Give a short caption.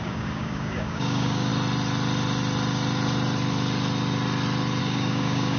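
A steady, low mechanical hum, like a motor running, that starts and stops abruptly at shot changes.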